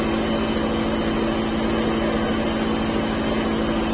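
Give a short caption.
Handheld blower running steadily, a constant motor hum over a rush of air, as it blows drilling dust out of anchor holes in a concrete pier.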